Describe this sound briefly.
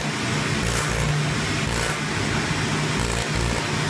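Laser welding machine running on stainless steel sign letters: a steady mechanical hum with a hiss and many irregular sharp ticks.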